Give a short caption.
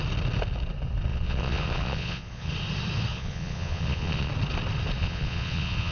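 Jump plane's engine drone with air rushing in at the open door, a steady low hum under a hiss.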